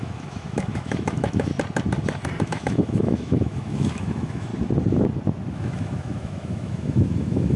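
Water swishing and sloshing in a plastic gold pan as a black-sand concentrate is panned by hand. A quick run of small clicks comes about a half to two and a half seconds in.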